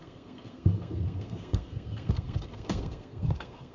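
A run of irregular dull thumps with a few sharper knocks, starting about a second in and lasting under three seconds, like movement on wooden boards.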